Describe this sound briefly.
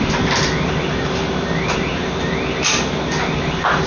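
Motorcycle engine breathing through a pod-style max-airflow air filter on its 28 mm carburettor, with the intake sounding like an open carb.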